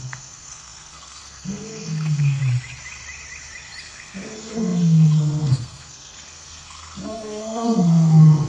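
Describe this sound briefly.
Male lion roaring.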